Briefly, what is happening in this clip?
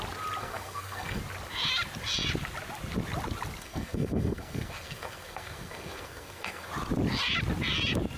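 Sulphur-crested cockatoos screeching.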